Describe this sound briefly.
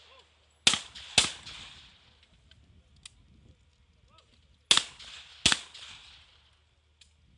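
Shotguns firing at clay targets.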